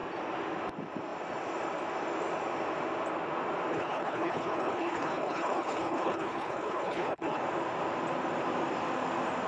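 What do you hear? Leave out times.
Norfolk Southern diesel freight train coming downgrade and passing close. The locomotives' engines and a steady high whine build in loudness as they approach.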